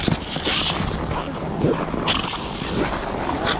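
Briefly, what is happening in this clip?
Scraping and crunching on packed snow as the wearer moves across the slope, with irregular sharp knocks and clatter now and then.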